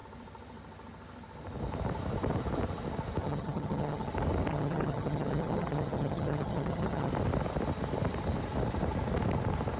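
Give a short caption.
An open veteran car's engine running while driving on the road, with road and wind noise.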